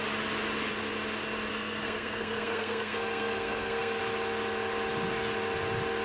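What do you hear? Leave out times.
Karcher K2 electric pressure washer running and spraying a jet of water, its motor and pump humming steadily under the hiss of the spray.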